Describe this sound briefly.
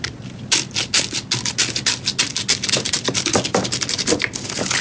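Slime being squeezed and pressed by hand, sending out sharp clicks and pops from trapped air.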